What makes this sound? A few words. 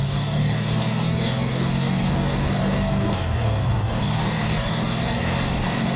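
car engine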